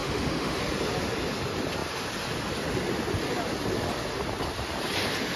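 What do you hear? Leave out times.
Sea surf breaking and washing over a rocky seawall, in a steady rush of water, with wind buffeting the microphone.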